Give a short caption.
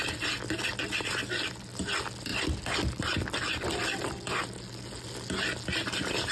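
A utensil stirring thick, simmering milk gravy in a pot, scraping and clicking against the pan in quick, uneven strokes.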